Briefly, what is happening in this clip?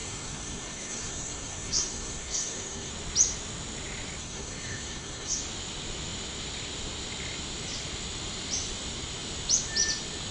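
Outdoor nature ambience: a steady high-pitched insect drone.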